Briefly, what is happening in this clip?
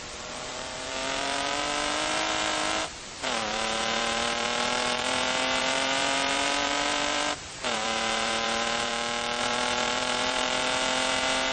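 Engine-swapped BMW E28 accelerating hard through the gears.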